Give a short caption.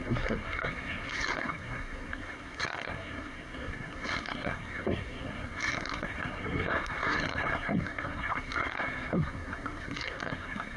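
Surfski paddling in choppy water.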